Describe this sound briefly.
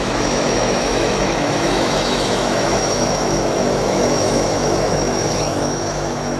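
Aircraft engine running loud on an airfield runway: a rushing engine noise with a steady high turbine whine.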